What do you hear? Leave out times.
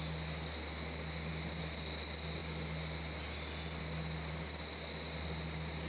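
Crickets trilling steadily.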